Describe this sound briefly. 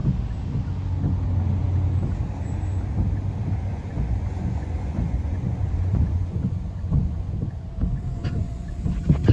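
Low steady rumble of a car heard from inside the cabin in the rain, with irregular soft knocks and a hiss of noise.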